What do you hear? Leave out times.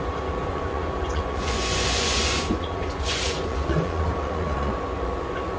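Induction cooktop running under a pot of broth: a steady low fan hum with a thin high whine.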